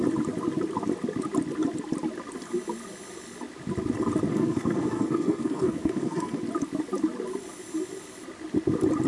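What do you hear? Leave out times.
Scuba regulator breathing heard underwater.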